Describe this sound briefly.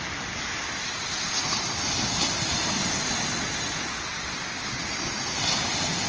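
Small sea waves breaking and washing up a sandy beach.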